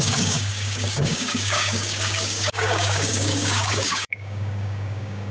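Tap water running onto flattened rice in a plastic colander over a steel sink, with one sharp thump about a second in. The water stops suddenly after about four seconds, leaving only a low steady hum.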